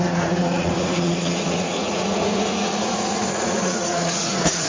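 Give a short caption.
Porsche 944 race car engines running at a steady pitch out on the circuit, with no car passing close.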